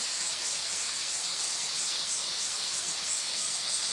頂草楠, 桃米里Puli Township - Cicadas called
Cicadas called, Stream sound, Frogs called
Zoom H2n MS+XY
Nantou County, Taiwan